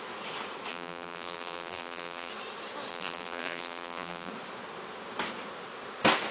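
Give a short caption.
Honeybees buzzing around the hives in a steady hum, with a few sharp knocks.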